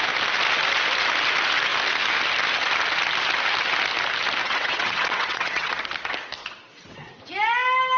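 Studio audience applauding, dying away about six seconds in. Near the end comes one long pitched squeal that rises and then holds steady for about a second and a half.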